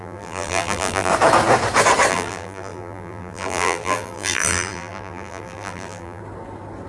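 Knife cutting through the crisp crust of a baked Tuscan schiacciata, a crackling crunch lasting about two seconds, then a shorter crunch. A single sharp knock on the wooden cutting board comes just before the middle, the loudest sound.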